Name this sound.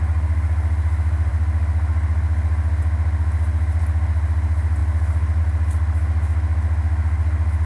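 hum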